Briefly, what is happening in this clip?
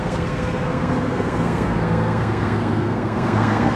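Steady, even hum of a running vehicle engine with road traffic noise, no distinct events.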